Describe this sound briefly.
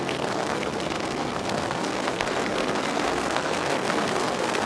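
Onboard sound of a Locost race car's Yamaha R1 inline-four motorcycle engine running at racing speed, largely buried under wind rushing over the microphone.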